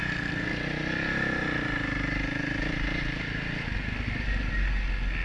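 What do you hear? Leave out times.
Honda 450 dirt bike engine running faintly at low speed.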